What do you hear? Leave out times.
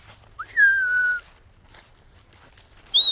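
A person whistling: two long whistles, each snapping up into a held note that slowly sinks.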